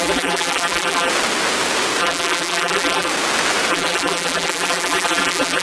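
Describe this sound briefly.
Steady rushing wind and road noise on an onboard camera riding a Cagiva Elefant motorcycle along a gravel track, with no clear engine note standing out.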